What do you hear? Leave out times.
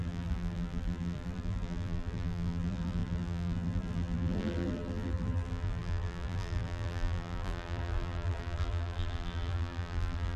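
Street traffic: vehicle engines and tyres making a steady low rumble.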